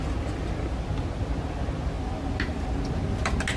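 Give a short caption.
A chrome-plated plastic model-kit sprue being handled.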